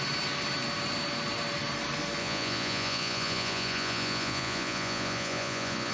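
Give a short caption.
Hoover Z400 upright vacuum cleaner running steadily over carpet.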